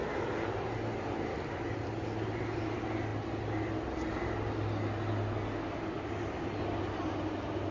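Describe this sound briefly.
Formation of helicopters flying over.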